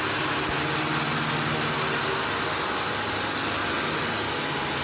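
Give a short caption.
Electric arc welding on steel: a steady crackling hiss from the arc.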